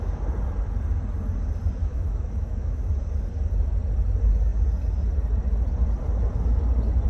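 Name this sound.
diesel locomotive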